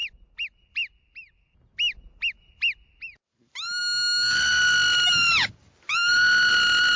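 Marmot whistle calls: two quick runs of four short chirps, then two long, steady, high whistles of nearly two seconds each that swoop up at the start and drop away at the end. These are the calls marmots use to call to one another or to warn of danger.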